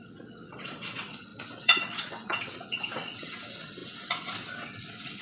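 Forks and tongs clinking against plates and a tabletop grill pan, a scatter of sharp clinks with the loudest about one and a half seconds in, over a faint steady sizzle of food cooking on the grill.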